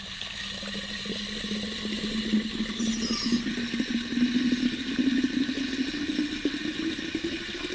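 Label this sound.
water filling pot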